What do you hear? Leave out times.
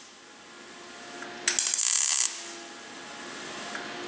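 MIG welder plug-welding car body sheet steel in a stop-start way.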